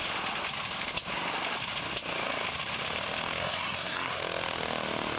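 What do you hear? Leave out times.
Harvard Mk.4's Pratt & Whitney R-1340 Wasp nine-cylinder radial engine starting.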